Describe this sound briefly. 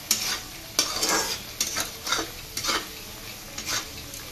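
A spatula stirring and scraping thick palak paneer gravy in a metal kadhai as it cooks.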